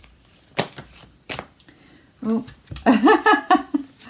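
Hands shuffling a deck of oracle cards, with a few crisp card snaps in the first two seconds. From about halfway in, a woman's voice joins, louder than the cards.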